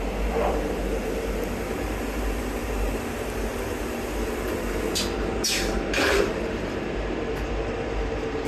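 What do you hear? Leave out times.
Vande Bharat Express running at speed, heard from inside the coach's lavatory: a steady low rumble and rolling noise.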